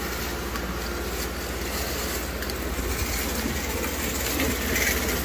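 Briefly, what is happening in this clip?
1/24-scale slot car, a vintage Ferrari 312 F1 chassis with a new electric motor, running laps on a plastic slot track: a steady whir from the small motor with rattling from the wheels and guide in the slot, over a low steady hum.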